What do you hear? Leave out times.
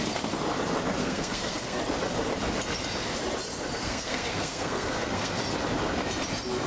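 Double-stack intermodal container cars of a long freight train rolling past: a steady rumble and rattle of steel wheels on the rails, with scattered sharp clicks.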